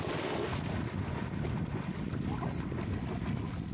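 A Labrador retriever plunging into lake water with a splash, then swimming out with steady sloshing water noise. A bird repeats short high whistled notes about twice a second.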